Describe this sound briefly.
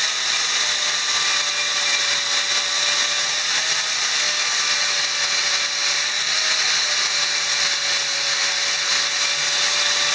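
Electric angle grinder with an abrasive disc running continuously and grinding a weld bead down on thin steel square tubing: a steady high whine over the hiss of the disc on the metal.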